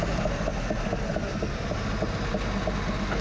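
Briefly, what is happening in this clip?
Caterpillar D6T LGP bulldozer's six-cylinder diesel engine running steadily under load while the blade pushes soil, heard from inside the cab.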